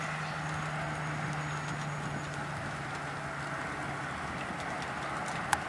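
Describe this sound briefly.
Steady outdoor background noise with road traffic.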